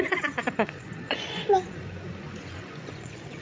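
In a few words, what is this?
cat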